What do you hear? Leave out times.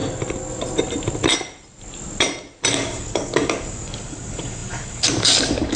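Hand ratchet wrench clicking in quick runs with metal clinks, as nuts are run down while mounting a mini bike's rear wheel.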